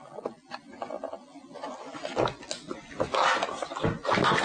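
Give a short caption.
Utility knife slitting the seals of a cardboard box, a few light scrapes and clicks.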